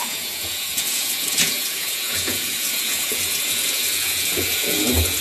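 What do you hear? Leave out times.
Water running steadily from a bathtub tap into the tub.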